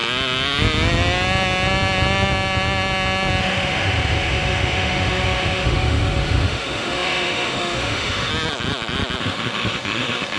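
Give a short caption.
ETA 1.5 cc model diesel engine running with a propeller on a test stand, a high, buzzy note.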